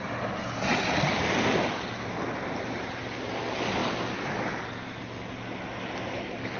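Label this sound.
lake waves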